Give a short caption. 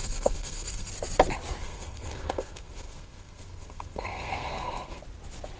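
Gloved hands rubbing and working the plastic injector return manifold off the top of a diesel engine's fuel injectors.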